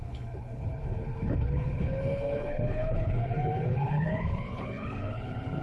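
Kintetsu 9820 series train's Mitsubishi IGBT-VVVF traction inverter whining as the train accelerates: a set of tones rises together in pitch from about one and a half seconds in, then levels off around five seconds in, over the low rumble of the running train.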